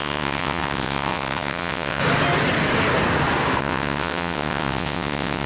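Steady city traffic noise from cars passing on a busy road, with people's voices mixed in.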